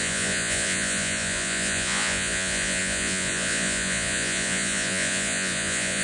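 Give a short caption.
Shallow stream water flowing over rock ledges in a gorge.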